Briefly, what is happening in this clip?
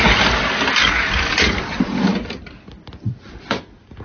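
1/64 die-cast toy cars and trucks rolling along a track in a convoy.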